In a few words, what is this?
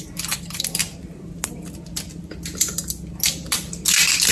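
kitchen containers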